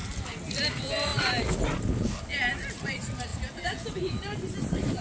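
Dogs barking and yipping a few times, with people's voices in the background.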